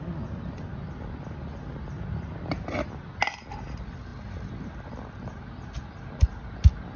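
Neem-wood pestle pounding chibbar (wild melon) pieces in a clay mortar: even knocks about every half second from about six seconds in. Around three seconds in come a few sharp clinks as the pieces are tipped in from a steel plate.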